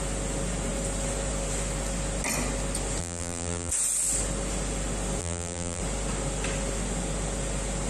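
Compressed-air spray gun fired in one short, loud burst of hiss about three and a half seconds in, spraying textured protective coating. A sharp click comes shortly before it, over a steady background hum.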